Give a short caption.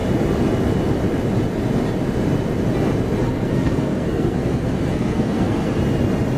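Airbus A330-300 cabin noise on final approach, heard from a window seat beside the engine: a steady deep roar of engine and airflow, with a faint high whine that drifts slowly up and down in pitch.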